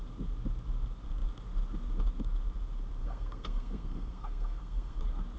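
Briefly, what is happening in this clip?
Low, uneven road and engine rumble heard from inside a moving car's cabin on a wet road, with scattered faint ticks.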